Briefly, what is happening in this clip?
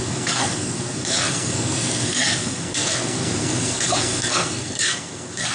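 Spatula scraping and turning raw rice in a stainless honeycomb wok.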